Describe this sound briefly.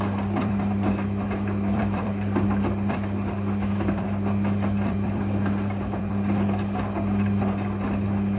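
A Midea front-loading washing machine's motor turns the drum in one long washing rotation, a steady low hum with the load of clothes tumbling and rustling inside.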